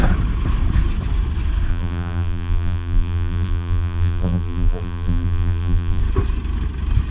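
Diesel engine of a 1986 JCB Loadall telehandler running steadily under load as the machine pushes a pile of cut brash, with a few short cracks of snapping branches in the second half.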